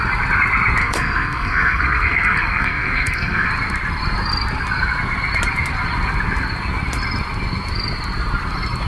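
Campfire crackling with scattered sharp pops of burning wood, one loud pop about a second in, over a steady dense chorus of frogs calling. A short high chirp repeats about once a second.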